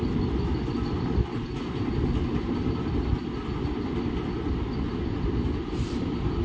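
Steady low rumbling background noise with no distinct event, and a brief soft hiss about six seconds in.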